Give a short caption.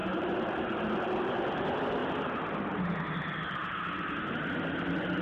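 Drift cars' engines revving hard, the pitch rising and falling as the cars slide, with tyres squealing on the arena floor.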